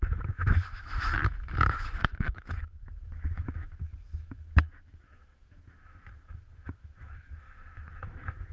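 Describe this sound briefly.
Round baitcasting reel being cranked against a heavy load on a bent rod, with scattered clicks and rustling handling noise over a steady low rumble and water rush.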